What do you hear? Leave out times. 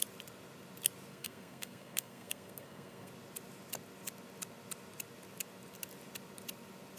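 Victorinox Fieldmaster Swiss Army knife blade whittling into a dry pine root to check it for fatwood.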